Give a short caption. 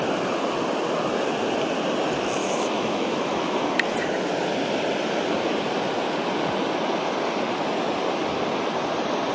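Steady rush of flowing river water.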